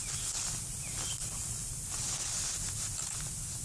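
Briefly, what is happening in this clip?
Rustling with many sharp snaps and tearing as someone handles a backpack and pulls at twigs and undergrowth on a mossy forest floor.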